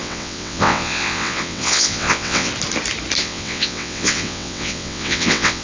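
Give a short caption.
Glossy magazine pages being handled and turned by a toddler's hands: faint, scattered rustling and crinkling with soft clicks.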